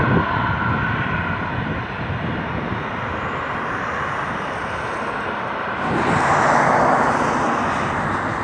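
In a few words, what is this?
jet engine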